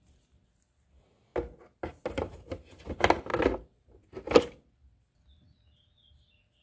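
Rusty pedal-tractor roller chain clattering into a plastic canister of soaking liquid, a rattling run of metal knocks against the plastic for about three seconds, the loudest near the end, as the chain is pushed down to soak off the rust.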